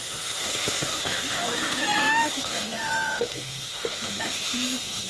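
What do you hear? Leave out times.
Ensabi greens with garlic and dried anchovies sizzling in hot oil in a wok, stirred and turned with a wooden spatula that scrapes and knocks against the metal.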